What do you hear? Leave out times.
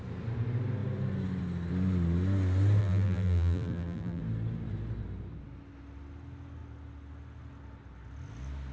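Sports and muscle car engines passing one after another.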